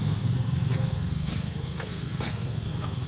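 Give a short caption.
Outdoor ambience.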